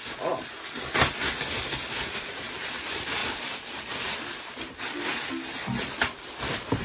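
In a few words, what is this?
plastic bag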